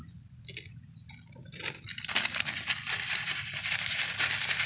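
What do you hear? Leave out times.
Clear plastic bag crinkling in a hand.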